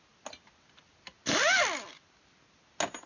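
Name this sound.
impact wrench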